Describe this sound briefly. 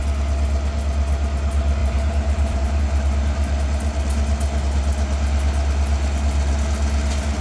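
Diesel freight locomotives running as they approach slowly, a deep steady engine rumble. It dips a little.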